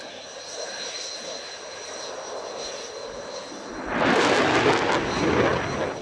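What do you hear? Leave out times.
Jet noise from a Belgian Air Force F-16's Pratt & Whitney F100 turbofan.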